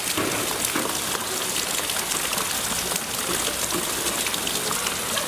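Steady rush of running water, with faint voices of onlookers now and then.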